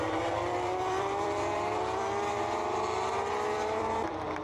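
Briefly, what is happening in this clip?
MotoGP racing motorcycles running at high revs as they pass on the track.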